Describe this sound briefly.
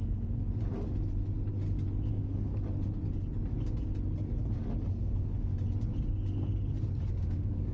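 Citroën C15 D diesel van's engine running under way, heard from inside the cab, with tyre and road noise from studded tyres on snow and scattered short knocks.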